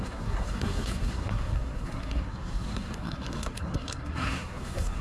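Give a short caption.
Swim fin straps being fastened by hand: rustling and sharp clicks of the strap and buckle, over a low wind rumble on the microphone.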